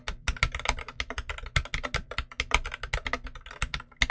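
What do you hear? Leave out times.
Continuous typing on an Inland MK47 mechanical keyboard with Huano Red linear switches and OEM-profile keycaps.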